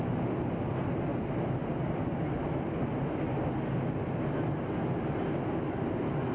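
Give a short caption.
Steady jet airliner cabin noise: a constant low drone of engines and airflow that holds an even level throughout, heard during the descent.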